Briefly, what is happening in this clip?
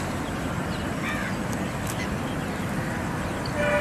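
Steady low rumble of distant city traffic.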